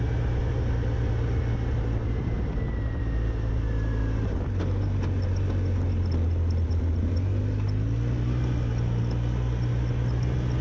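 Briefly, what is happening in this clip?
Polaris ATV engine running steadily as the quad climbs a dirt trail, heard from on board.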